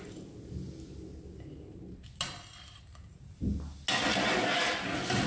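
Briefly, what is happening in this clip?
A metal spatula and fork scraping and clinking against a ceramic serving plate and a baking tray as baked vegetable patties are lifted and set down. The sound comes in about half a dozen separate strokes.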